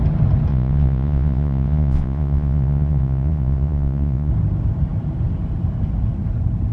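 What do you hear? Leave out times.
Inside the cabin of a Volkswagen Touareg V10 TDI: the diesel engine and road noise drone as it coasts down.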